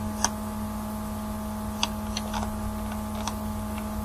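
Steady low electrical hum with about five faint, short computer mouse clicks scattered through.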